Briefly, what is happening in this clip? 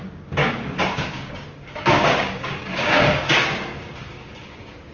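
Kitchen clatter as a hot oven dish is taken out of an oven: a run of knocks and clunks from the oven door, shelf and dish set down on the counter.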